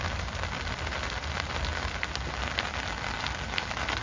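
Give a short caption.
Steady rain falling on the surface of a lake, an even hiss with scattered ticks of single drops.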